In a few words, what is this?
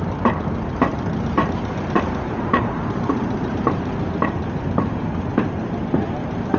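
footsteps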